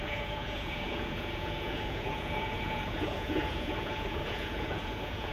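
Steady rumbling background noise with a few faint high steady tones running through it, the ambient hum of the shop's aquarium section.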